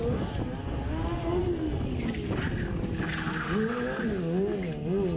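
Stunt motorcycle engine revving, its pitch swinging up and down again and again as the bike circles on concrete. A tyre squeals and skids a little over two and a half seconds in.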